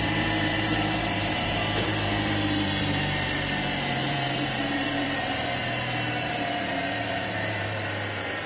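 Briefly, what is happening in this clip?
Surface grinder's motor and grinding wheel spinning with a steady hum, slowly getting quieter and lower in pitch.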